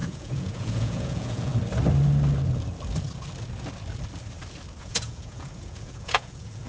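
A car driving, heard from inside the cabin: a steady low engine and road rumble that swells into a deeper drone about two seconds in. A few sharp clicks sound over it, three of them spread across the stretch.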